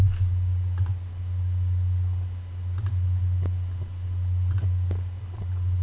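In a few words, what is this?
keyboard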